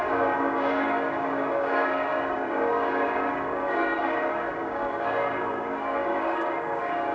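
Several church bells ringing together in a continuous full peal, their overlapping tones sounding on without a break and restruck every second or so.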